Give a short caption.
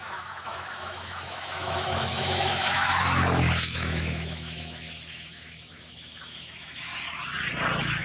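A motor vehicle passes.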